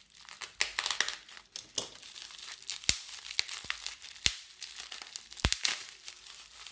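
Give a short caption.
Plastic bubble wrap crinkling and rustling as hands cut the tape on a bubble-wrapped package and pull it open, with scattered sharp snaps.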